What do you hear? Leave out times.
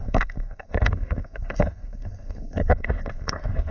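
Muffled water noise picked up by a submerged camera: a steady low rumble with many irregular knocks and clicks of water moving against the housing.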